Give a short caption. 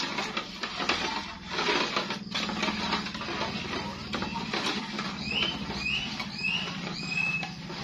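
A spatula scrapes and stirs thick palm-sugar and sago-flour batter in an aluminium pan, with an irregular run of scrapes and clicks over a steady low hum.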